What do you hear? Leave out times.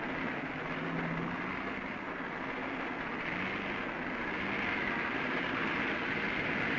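Steady mechanical din like heavy machinery running.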